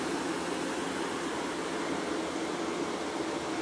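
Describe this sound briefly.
Metro-North Shoreliner train standing at the platform, giving off a steady machinery hum with a constant low tone.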